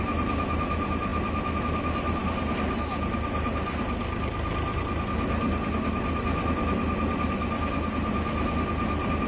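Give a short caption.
Shakti Farm paddy thresher running steadily while threshing paddy, driven by a Sonalika DI 42 RX tractor's 42 hp diesel engine: a steady high whine over a fast, even low beat.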